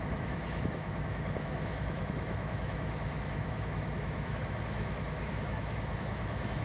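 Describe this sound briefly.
Motorboat engine running at a steady speed while under way, with the rush of water alongside the hull.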